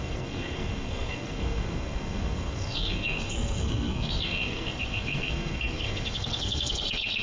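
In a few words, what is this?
songbird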